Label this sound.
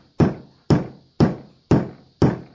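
hammering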